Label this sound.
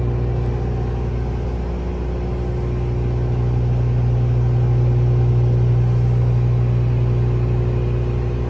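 fire alarm panel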